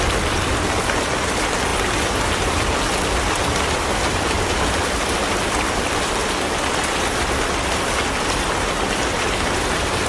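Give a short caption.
Steady heavy rain.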